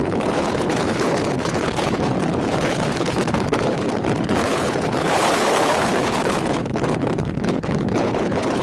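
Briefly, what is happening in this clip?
Heavy wind rushing over the microphone of a camera on a moving motorcycle at road speed, with the motorcycle's running underneath.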